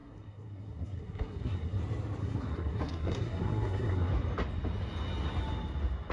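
A low-floor electric tram runs past at close range. Its low rumble builds to a peak mid-way and then eases, with a few sharp clacks from the wheels on the rails.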